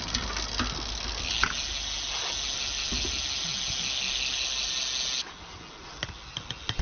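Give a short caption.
Bicycle rear freewheel hub ratchet clicking as the wheel turns.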